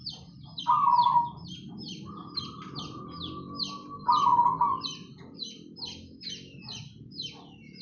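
Caged zebra doves (perkutut) cooing: loud paired notes about half a second in and again a few seconds later, with a long held note between them. Under them runs a steady series of high, falling chirps, about two a second, from another small bird.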